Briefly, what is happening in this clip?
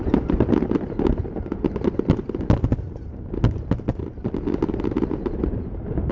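Aerial fireworks display: a dense barrage of shell bursts, booms and crackles, many close together and overlapping, over a continuous low rumble.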